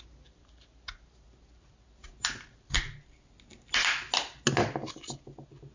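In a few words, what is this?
key fob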